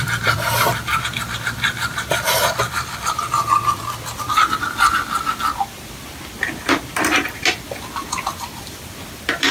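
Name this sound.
toothbrush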